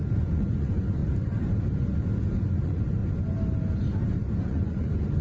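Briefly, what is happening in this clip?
Steady, loud deep rumble of jet engines and rushing air heard inside an airliner cabin during the climb-out, with a faint steady whine above it.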